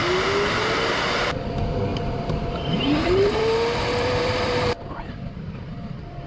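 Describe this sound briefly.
Red Milwaukee FUEL wet/dry vacuum switched on with its hose on an air conditioner's condensate drain line, sucking out a sludge clog. Its motor runs loud and steady.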